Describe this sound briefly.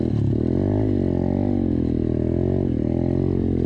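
SSR 125 pit bike's single-cylinder four-stroke engine running under load off-road, its pitch rising and falling again and again as the throttle is opened and closed and the gears change.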